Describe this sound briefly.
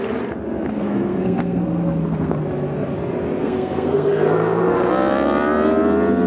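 Superbike racing engines at high revs, the pitch rising and falling again and again as the riders brake, shift gears and accelerate. At times several bikes are heard at once as a pack goes by.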